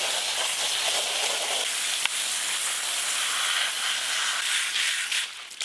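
Garden hose spraying water hard onto a colander of freshly husked black walnuts, a steady hiss, as the nuts are rinsed clean of husk residue. The spray eases off about five seconds in.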